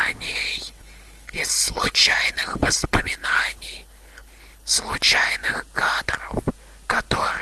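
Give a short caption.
A person whispering in hushed, breathy phrases broken by short pauses, with no clear words.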